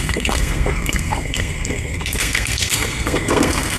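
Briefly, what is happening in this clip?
Crinkly plastic lollipop wrappers being picked at and peeled off by hand.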